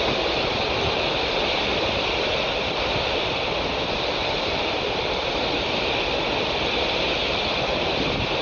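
Steady rushing noise of wind and moving water, even throughout with no distinct events.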